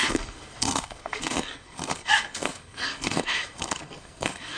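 Two people kissing passionately: repeated wet smacking and sucking of lips with heavy breathing, coming in short irregular bursts, and a brief pitched moan about two seconds in.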